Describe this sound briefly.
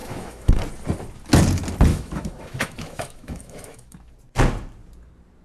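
A rapid run of loud thumps and knocks over rustling.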